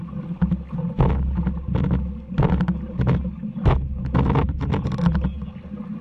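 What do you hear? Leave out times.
A boat on open water: a steady low rumble with frequent short knocks and splashes.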